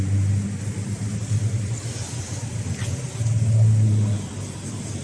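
Motor vehicle engine running close by, a low hum that swells near the start and again about three and a half seconds in.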